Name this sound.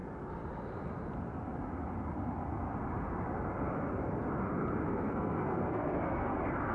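jet airliner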